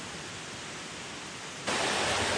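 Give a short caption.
Steady rush of a swollen mountain stream, with water pouring over rocks and over a small check dam.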